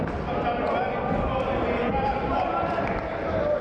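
Indistinct voices shouting in a large sports hall during an amateur boxing bout, with scattered dull thuds from the boxers moving and punching in the ring.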